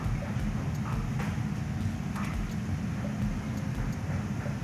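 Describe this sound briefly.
Breaded chicken wings deep-frying in a wire basket in a stainless steel deep fryer, the oil bubbling with scattered crackles over a steady low rumble.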